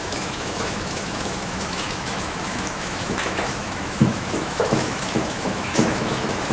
Fraissinet-de-Fourques, France - Endless rain
In a time of rain don't stop, I seek a refuge in the first barn I find. A puny dog is wandering.